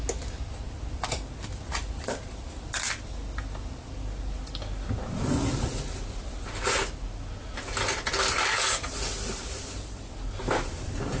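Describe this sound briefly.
Hands handling a small plastic deli tub: scattered sharp clicks and knocks of hard plastic, with a few short spells of rustling.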